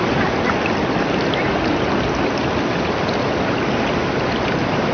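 Shallow river water running steadily over a rocky bed, an even rushing babble.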